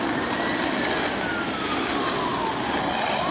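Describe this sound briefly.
Skateboard wheels rolling steadily over asphalt. A faint siren wails slowly up and down in the background.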